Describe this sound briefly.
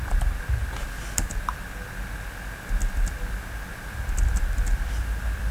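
Sparse computer keyboard keystrokes: single clicks and short clusters spread out with pauses between them.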